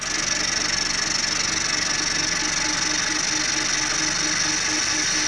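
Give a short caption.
A few clicks.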